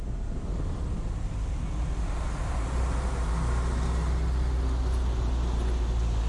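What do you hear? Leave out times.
Car driving on a road.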